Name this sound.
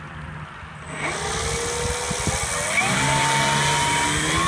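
model airplane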